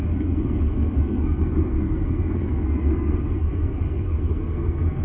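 Steady, deep noise from a sleep-aid 'space sound' noise track, with most of its weight in the bass and little treble, unchanging apart from slight swells.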